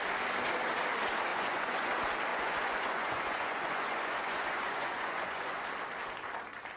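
Snooker arena audience applauding a shot, dense and steady, then dying away near the end.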